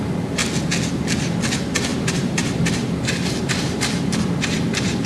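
A small paintbrush dabbing and scrubbing black paint onto a painted pumpkin cutout: quick, short scratchy strokes, several a second, starting shortly after a brief pause.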